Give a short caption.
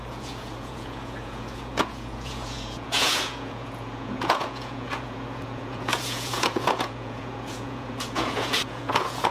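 Dough being shaped by hand on a bakery work bench: scattered light knocks and taps.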